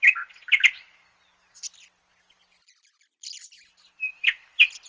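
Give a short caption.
Fledgling common cuckoo begging to be fed.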